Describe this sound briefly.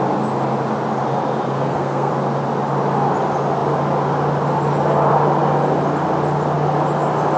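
Steady low drone of a distant engine, swelling and fading, under outdoor ambience.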